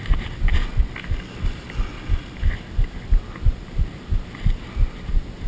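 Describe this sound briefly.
Mountain bike riding along a dirt trail.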